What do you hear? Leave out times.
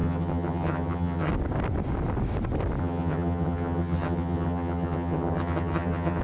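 Steady wind noise on the microphone of a camera on a road bike descending at about 40 mph.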